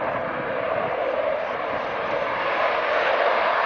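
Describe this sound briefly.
Jet noise from a MiG-29 fighter's twin RD-33 turbofan engines during a flying display: a loud, continuous rushing roar that swells and eases as the jet passes.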